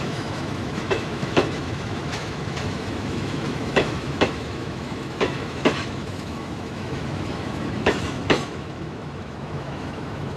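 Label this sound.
train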